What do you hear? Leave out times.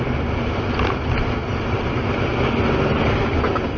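Car driving along a town street, heard from inside the cabin: steady engine and road rumble. A handful of short, sharp clicks or knocks are scattered through it.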